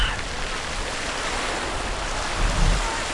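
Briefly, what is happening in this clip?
Ocean surf: waves breaking and washing in.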